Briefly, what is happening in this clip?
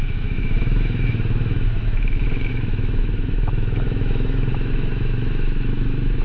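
Small engine running steadily at a constant speed, with some rattling over it.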